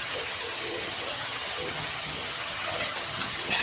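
Steamed cabbage sizzling steadily in hot oil in a karahi as it is tipped in, with a few sharp knocks near the end.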